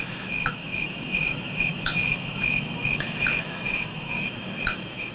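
Crickets chirping in a steady, evenly pulsed high trill. Sharp ticks come at a regular beat about every second and a half.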